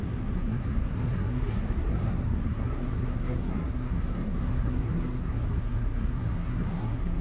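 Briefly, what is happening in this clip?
Car engine and road noise while driving.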